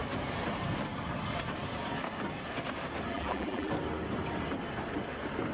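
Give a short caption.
Thomas the Tank Engine steam locomotive rolling slowly past, with a steady hiss and rumble from its running gear on the rails.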